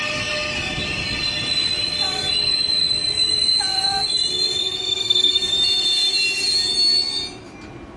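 NJ Transit Comet coaches' brakes squealing with several steady high-pitched tones as the slow train rolls into the station, over the low rumble of the cars. A couple of short lower squeaks come in the first half. The squeal cuts off suddenly about seven seconds in, leaving a much quieter rumble.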